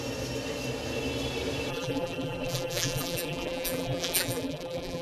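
A steady low hum, like a motor running, with a few short light clicks scattered through it.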